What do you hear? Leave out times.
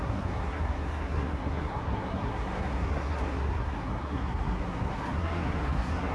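Steady outdoor street ambience dominated by the low rumble of road traffic running along a city lakeside road.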